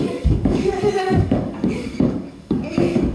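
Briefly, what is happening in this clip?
Balls being dribbled on a hardwood floor, bouncing with irregular low thuds, over children's voices.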